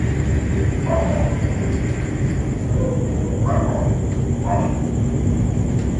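A few short, faint animal calls, the first about a second in and two more close together later, over steady low background noise.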